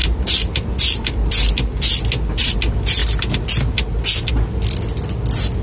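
Small ratchet driver with a T15 Torx bit clicking as it is swung back and forth, about two sharp clicks a second with a quicker run of clicks near the end, while it backs out the screws holding the steering-column clock spring and switch assembly.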